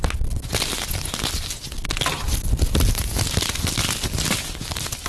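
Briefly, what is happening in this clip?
Dyed gym chalk chunks crushed and crumbled between the fingers in a heap of broken chalk pieces: dense, continuous crunching and crackling.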